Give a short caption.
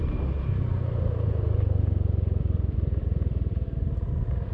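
Motor scooter engine pulling away and running steadily while riding, with wind rumbling on the microphone.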